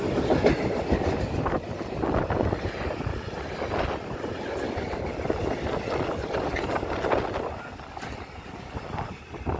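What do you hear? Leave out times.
Freight train passing, its wagons clattering over the rail joints, with some high-pitched wheel squeal in places.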